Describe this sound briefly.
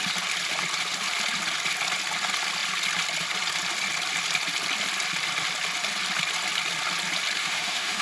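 Steady rush of flowing river water, an even hiss that holds at the same level throughout.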